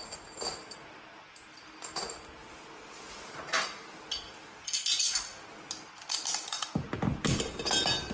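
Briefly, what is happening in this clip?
Scattered clicks, taps and light metallic clatter of small parts and tools being handled.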